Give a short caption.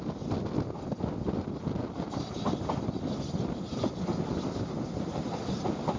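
A railway carriage running at speed, heard from an open window: a steady rumble with irregular wheel clicks over the rail joints.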